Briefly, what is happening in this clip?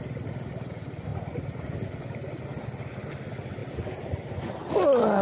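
Wind rushing on the microphone.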